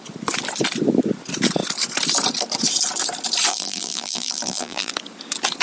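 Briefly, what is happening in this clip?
Irregular scraping, rustling and light taps of a thin plywood panel being held and shifted by hand against the van's side wall, with handling noise close to the phone's microphone.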